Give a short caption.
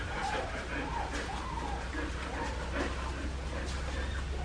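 Australian Shepherd puppies about two and a half weeks old whimpering and squeaking, many short cries that rise and fall in pitch, with a faint rustle of wood shavings as they crawl about.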